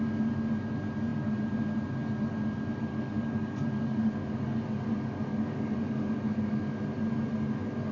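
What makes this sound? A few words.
shower mixer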